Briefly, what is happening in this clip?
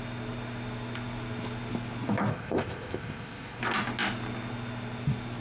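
A few sharp clicks or taps.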